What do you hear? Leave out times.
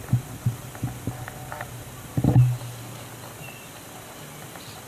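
A flying insect buzzing close by, coming and going.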